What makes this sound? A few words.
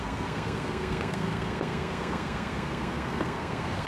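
vehicle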